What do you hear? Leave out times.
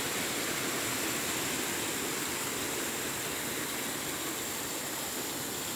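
Drinking water gushing from a burst water main.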